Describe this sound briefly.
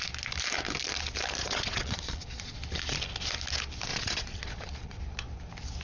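Foil trading-card pack wrapper being torn open and crinkled by hand.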